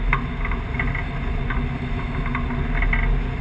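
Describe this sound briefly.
Rushing airflow over a hang glider in flight, heard as steady wind noise on a wing-mounted camera, with frequent small ticks and rattles throughout.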